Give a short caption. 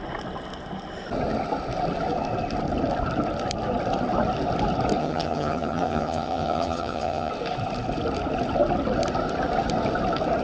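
Underwater rushing of water and bubbles on a dive camera's microphone, in a strong current.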